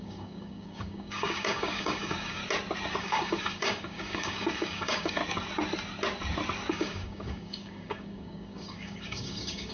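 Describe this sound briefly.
Hand-cranked plastic spiralizer cutting a carrot into spirals.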